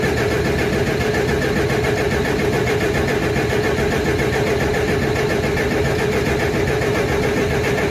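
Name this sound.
diesel engine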